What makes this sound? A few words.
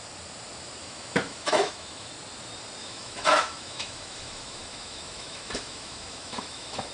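broom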